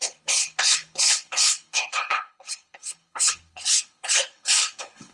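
Wooden spoon scraping across a bamboo cutting board in quick repeated rasping strokes, about three a second, pushing salt, lime zest and ground nutmeg off the board.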